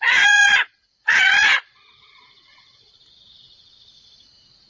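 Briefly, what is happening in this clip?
Female junglefowl cackling ('kek-kek') call, played loud as a lure for males.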